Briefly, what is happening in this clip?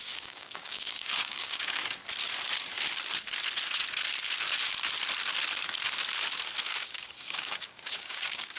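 A cardboard mailer box being opened by hand, with paper packing crumpled and rustled in irregular crackling bursts.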